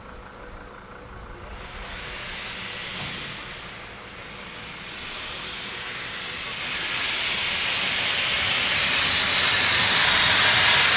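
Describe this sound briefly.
Steam locomotive 23 042 (a DB class 23) hissing as it vents steam, in surges.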